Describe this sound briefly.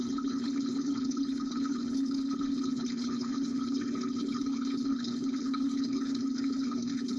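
Water of a homemade cement fountain's cascade, heard from underwater through the glass jar holding the phone: a steady, unbroken rush.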